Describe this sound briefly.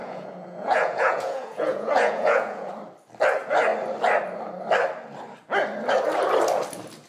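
Entlebucher mountain dogs growling and barking while playing tug-of-war.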